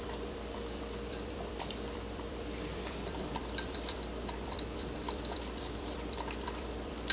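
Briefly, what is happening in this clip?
French bulldog eating from its food bowl: scattered small clicks.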